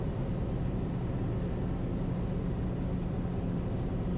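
Cessna 210 Centurion's piston engine running steadily, heard from inside the cabin as an even drone with a low steady hum.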